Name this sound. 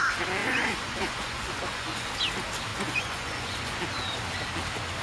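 ibis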